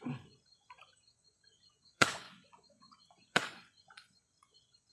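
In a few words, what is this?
knock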